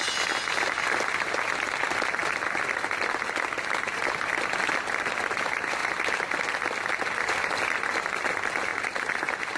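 Applause from a crowd: dense, steady clapping of many hands, tapering off near the end.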